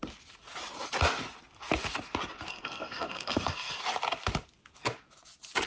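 Paper and card rustling and crinkling as a folded paper CD sleeve is opened and its insert and disc are slid out, with a sharp tap about a second in and a few lighter knocks near the end.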